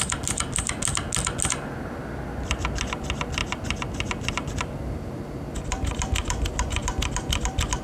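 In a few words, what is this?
keyboard switch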